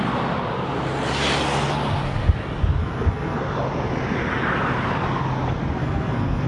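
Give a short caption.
Road traffic passing on a two-lane road.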